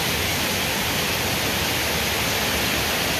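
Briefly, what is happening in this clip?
Steady, even rushing of falling water.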